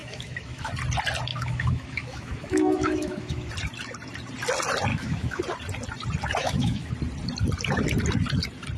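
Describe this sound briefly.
River water splashing and sloshing as people wade through it, in irregular splashes.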